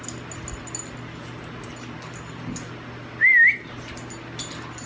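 Dog play-wrestling. About three and a half seconds in, one dog gives a short, high, wavering whine, the loudest sound, over light clicking and scuffling.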